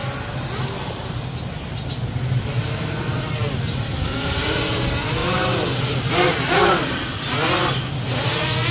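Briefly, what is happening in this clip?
Blade 200 QX quadcopter's motors and propellers buzzing, the pitch rising and falling again and again as the throttle changes while it takes off and flies.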